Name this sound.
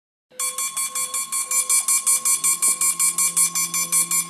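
alarm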